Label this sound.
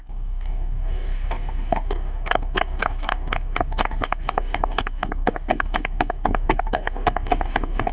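pestle pounding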